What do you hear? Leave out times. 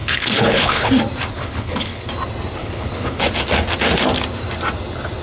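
A knife slicing through a Japanese leek (negi) in short, separate cuts.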